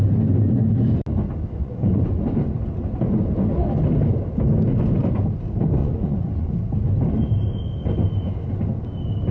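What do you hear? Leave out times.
Steady low rumble of an express train running, heard inside the passenger car, with irregular knocks of the wheels over the track.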